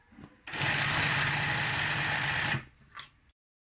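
Sewing machine running in one steady burst of about two seconds as it stitches a yellow binding strip onto printed fabric, then a short second burst before the sound cuts off.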